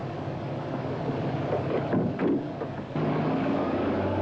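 Toyota Land Cruiser ute engine pulling away and gathering speed: a few short knocks first, then about two-thirds of the way in the engine note steps up and climbs steadily as the vehicle accelerates.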